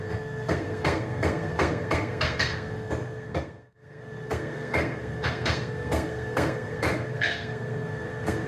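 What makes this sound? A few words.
hammer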